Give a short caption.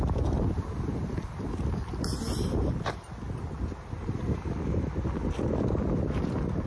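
Wind buffeting the microphone outdoors: a gusting low rumble that rises and falls.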